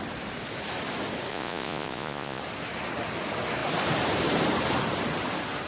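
Rushing noise of ocean waves, swelling to a peak about four and a half seconds in and easing off again.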